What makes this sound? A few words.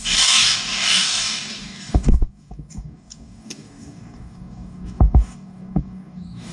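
RC truck motor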